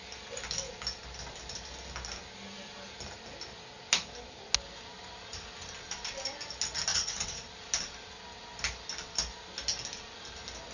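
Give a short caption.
K'nex ball machine running: plastic track parts, lift mechanism and balls clicking and clattering in irregular clusters.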